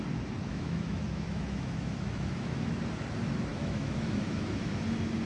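Steady rushing background noise with a low, even hum underneath, unchanging throughout.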